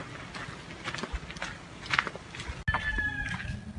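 Footsteps on a dirt trail covered in dry leaf litter, a light crunch with each step. Near the end, a single held animal call lasting about a second.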